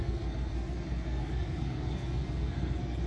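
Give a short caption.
Kometa hydrofoil's diesel engines running with a steady deep rumble as the boat moves off from the quay at low speed.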